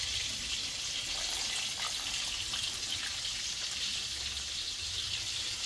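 Steady sizzling hiss of pots cooking on the stove, the liquid in the pot at a rolling boil.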